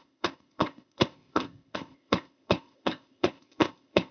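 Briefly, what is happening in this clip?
Batoning a Spyderco HIC ceramic knife blade into wood.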